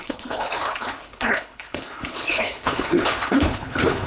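Two people scuffling, with short strained yelps and grunts. A couple of sharp clicks come near the end.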